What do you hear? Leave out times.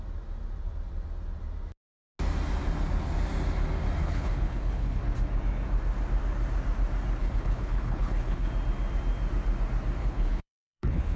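Steady low drone of a ship's engines and machinery, broken by two short silent gaps.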